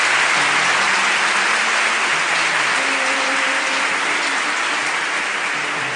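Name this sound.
applause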